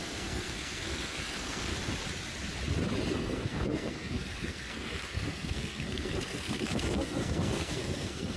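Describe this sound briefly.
Storm runoff pouring over a small concrete weir into a drainage channel and rushing along it in a steady torrent.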